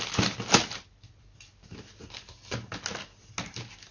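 Crinkling and rustling of inflatable air-column plastic packaging being handled, dense through the first second, then a few scattered light rustles and taps.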